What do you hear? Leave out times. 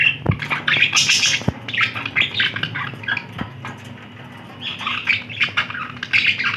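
Budgerigars warbling and chirping in fast, chattering runs.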